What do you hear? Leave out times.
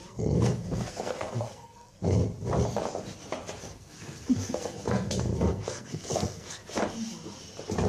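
Boxer dog growling in play while tugging on a towel, in repeated rumbling bouts.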